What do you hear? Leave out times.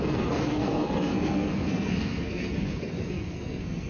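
Train rolling past a level crossing and drawing away.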